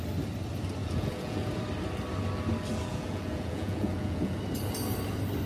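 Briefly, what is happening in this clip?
Amtrak Silver Star passenger cars rolling past close by: a steady rumble of wheels on rail.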